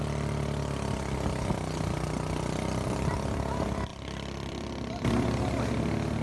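Motorboat engine running steadily at speed under a haze of rushing water noise; the sound drops briefly for about a second past the middle, then returns.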